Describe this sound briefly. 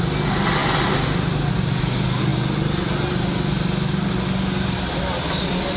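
Compressed-air paint spray gun hissing steadily as it sprays paint, over the steady motor hum of the air compressor feeding it.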